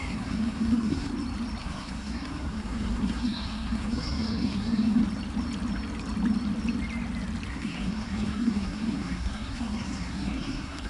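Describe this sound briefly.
Outdoor ambience.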